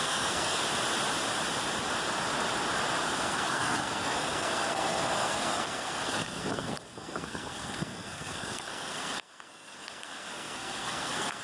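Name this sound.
rainstorm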